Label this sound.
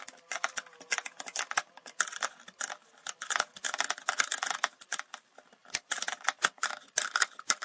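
wrench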